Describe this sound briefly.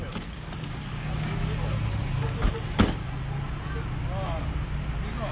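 Police patrol car engine running steadily, with several sharp knocks and clicks over it.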